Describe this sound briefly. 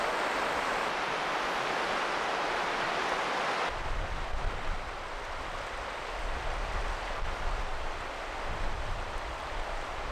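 Rushing water of a rocky mountain river running over rapids, a steady noise of running water.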